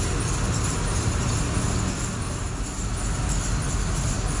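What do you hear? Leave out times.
Steady engine and road noise of a vehicle driving, heard from inside its cab.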